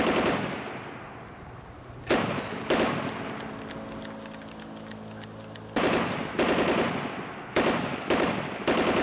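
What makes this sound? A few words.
bangs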